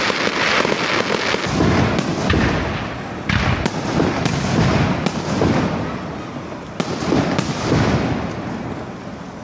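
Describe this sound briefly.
Aerial fireworks display.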